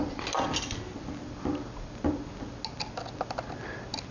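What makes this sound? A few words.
spring mount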